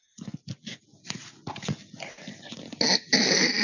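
A dog making noise over video-call audio, in irregular bursts that grow louder and longer in the last second.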